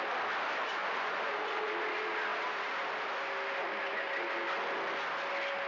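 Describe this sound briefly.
CB radio receiver on channel 28 (27.285 MHz) giving out steady band static and hiss from skip conditions.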